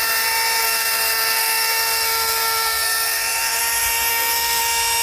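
Dremel rotary tool grinding the crown off a conch shell: it starts up and holds a steady high whine over a gritty hiss.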